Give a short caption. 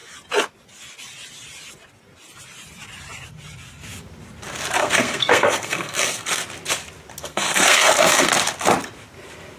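Rag rubbing over the faces of a new steel brake rotor, wiping off its factory oil with brake parts cleaner.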